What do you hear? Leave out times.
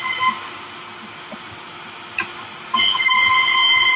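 Sawmill circular saw bench ripping wooden planks.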